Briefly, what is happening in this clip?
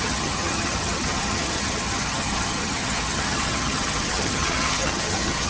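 Pressure washer running steadily: its engine drone under the constant hiss of the high-pressure water spray blasting grime off a porch ceiling.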